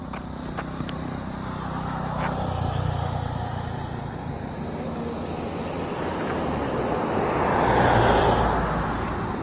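Motor engines running: a steady engine hum that swells twice, once about two seconds in and louder about eight seconds in.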